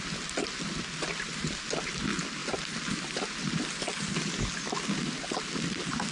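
Donkey eating close to the microphone: irregular crunches and tearing as it crops grass and chews, a few each second, over a steady background hiss.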